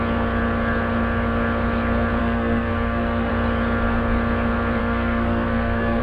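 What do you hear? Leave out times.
Steady electrical mains hum with a stack of constant tones, picked up by the recording setup.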